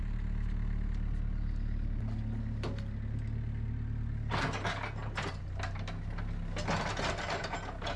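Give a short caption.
Compact excavator's engine running steadily.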